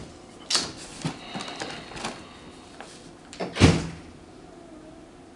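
A few soft knocks and clicks in a quiet room, the loudest about four seconds in, then it settles to room tone.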